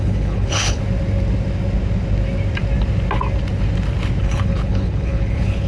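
A plastic bag rustling briefly about half a second in, then a few light clicks and taps of utensils and the bag being handled at a dinner table, over a steady low rumble and a faint steady hum.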